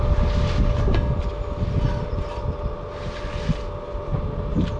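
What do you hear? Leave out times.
Stihl TS410 two-stroke cut-off saw running steadily, likely idling just after cutting through 2-inch steel.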